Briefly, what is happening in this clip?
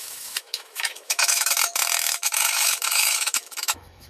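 MIG welding arc from a Miller Multimatic 255 hissing and crackling steadily as a bead is laid.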